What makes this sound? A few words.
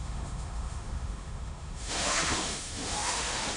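fabric rustle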